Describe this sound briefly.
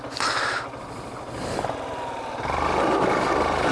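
Yamaha FZ motorcycle engine running and revving hard in two surges as the rider tries to get the bike free after getting stuck on the off-road track.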